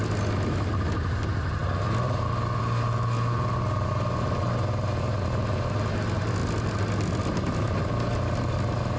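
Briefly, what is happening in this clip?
1978 John Deere Liquifire snowmobile's two-stroke engine running steadily under way, its note shifting slightly now and then.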